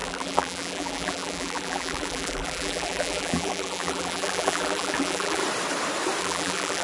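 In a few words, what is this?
stream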